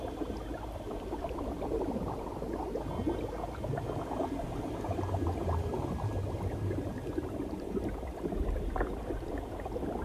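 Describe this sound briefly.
Underwater bubbling and gurgling from air bubbles streaming up out of helmet-diving helmets fed by surface air hoses.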